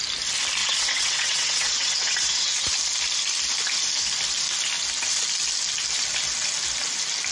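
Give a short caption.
Thick potato rounds sizzling as they are laid one at a time into hot olive oil in a stainless steel pan to sear. The sizzle builds gradually.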